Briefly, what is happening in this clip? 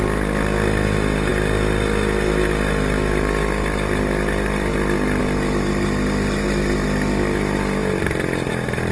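Villiers 9E two-stroke single-cylinder engine of a Pengor Penguin amphibious ATV running steadily while afloat.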